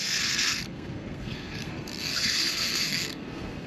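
Fishing reel whirring in two spells of about a second each, one at the start and one about two seconds in, while a hooked fish is played on a bent rod. Underneath is a steady low rush of wind and water.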